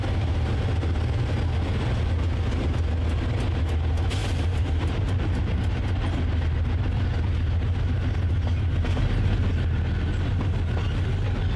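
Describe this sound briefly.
Diesel-electric freight locomotives running past with a steady, loud low engine rumble.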